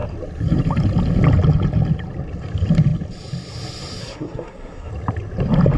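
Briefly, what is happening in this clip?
Scuba regulator breathing heard underwater.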